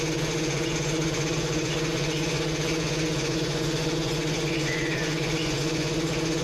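An engine running steadily at idle: an even, unchanging drone.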